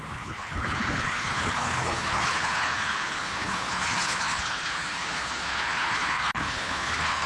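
Jet engines of a landing twin-engine airliner, a steady loud rushing roar that swells about half a second in and holds, with gusty wind buffeting the microphone at the start. There is a brief break in the sound near the end.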